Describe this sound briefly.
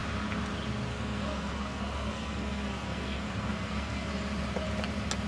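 A steady mechanical hum, like a motor running, holding one pitch and an even level throughout, over outdoor background noise.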